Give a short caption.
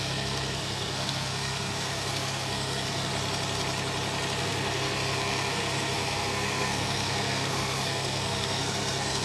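Small 18 HP tractor engine running steadily, turning a generator armature on a stand through its PTO shaft and belt pulley.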